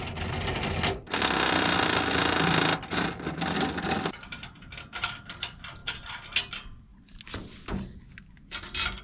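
Metal hardware being worked on aluminium mounting rails: a loud scraping stretch of about three seconds, then scattered clicks and taps of clips and fasteners being set.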